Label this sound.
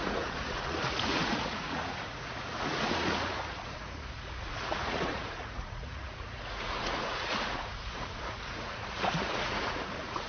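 waves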